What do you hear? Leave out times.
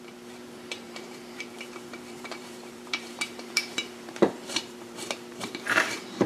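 Husqvarna 572XP chainsaw parts being handled and fitted by hand.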